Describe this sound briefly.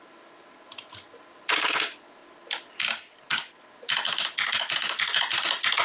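Computer keyboard and mouse clicks.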